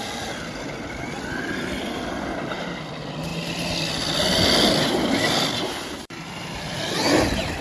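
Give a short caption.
Traxxas X-Maxx RC monster truck's brushless electric motor whining as the truck is driven over snowy ground. The whine rises and falls in pitch several times as it speeds up and slows down.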